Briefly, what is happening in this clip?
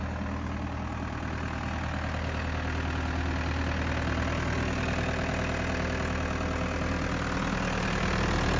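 Case 590SM backhoe's 99 hp turbo diesel engine running steadily at idle.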